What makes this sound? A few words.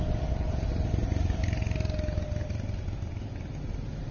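bus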